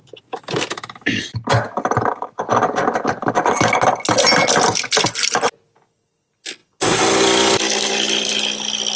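Coffee capsules clattering and clicking as a hand rummages through a glass jar of them, then a capsule espresso machine's pump buzzing steadily for about three seconds as it brews into the mug.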